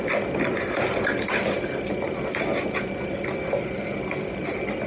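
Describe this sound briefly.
Cardboard box being opened by hand: an irregular run of small clicks, taps and rustles as the flaps are pried and handled.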